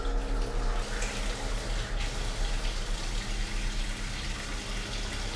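Water running from a sink tap into the basin as hands are washed, cutting off about two seconds in. A steady low hum runs underneath.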